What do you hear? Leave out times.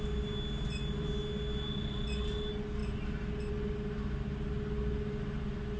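Steady hum and low rumble of a car ferry's machinery under way.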